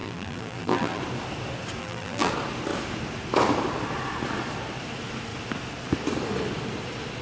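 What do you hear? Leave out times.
Tennis ball being bounced and struck with a racket in serve practice on an indoor hard court.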